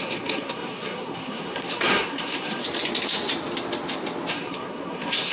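Light, quick taps and clicks as stevia sweetener is tapped out of its container into a plastic blender cup, with one sharper knock about two seconds in.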